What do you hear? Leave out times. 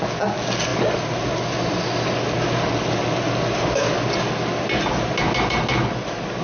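Risotto simmering with a steady sizzling hiss in a wide enamelled cast-iron pan.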